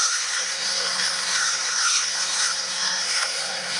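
Electric pepper mill grinding peppercorns: a steady motor whir with a wavering hum under a dry grinding hiss, cutting off suddenly at the end.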